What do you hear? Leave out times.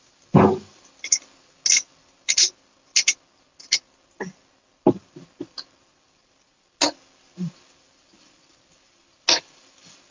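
A cooking utensil clinking and knocking against a frying pan of sautéed cabbage and minced beef.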